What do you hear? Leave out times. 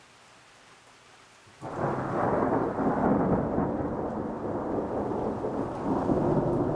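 Steady rain hissing.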